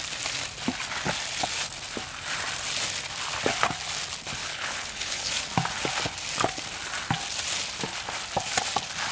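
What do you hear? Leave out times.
Plastic-gloved hands mixing and squeezing raw chicken pieces on a metal tray: crinkling plastic and wet squelching, with many small clicks and knocks throughout.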